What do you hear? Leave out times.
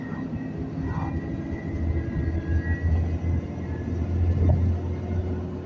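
Alexander Dennis Enviro400 Trident double-decker bus under way, heard from inside the saloon.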